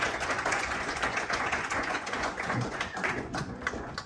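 Theatre audience applauding, the clapping thinning out and dying down over the last second or so.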